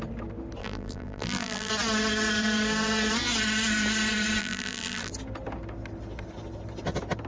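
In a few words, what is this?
rotary tool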